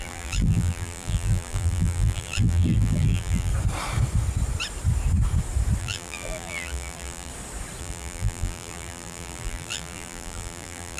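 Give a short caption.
Outdoor wildlife ambience: wild birds giving short, scattered chirps and calls over a steady high hiss, with irregular low rumbles.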